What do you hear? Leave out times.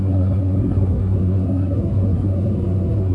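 Light aircraft's engine and propeller in cruise, heard from inside the cabin: a loud, steady low drone that does not change.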